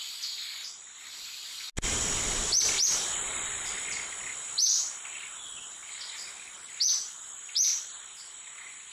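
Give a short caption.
Forest ambience.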